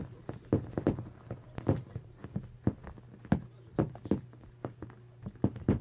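Irregular soft thumps and taps, two or three a second, from a cat pawing and scratching at a nubbly couch cover, over a low steady hum.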